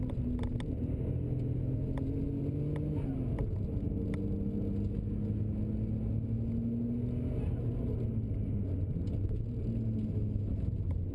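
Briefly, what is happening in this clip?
A car's engine heard from inside the cabin under hard driving, its pitch climbing and falling again and again with throttle and gear changes, over steady tyre and road noise. Occasional small clicks and rattles are also heard.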